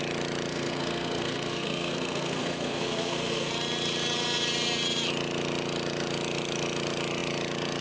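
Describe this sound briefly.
Pneumatic air knife (windshield cutout tool) running steadily, a hiss over a steady hum, as it cuts the old rubber from the edge of a truck's glass.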